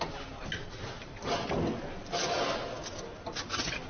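Factory assembly-line machinery handling car bodies: scattered clicks and one heavy clunk a little under halfway through, followed by a short hiss.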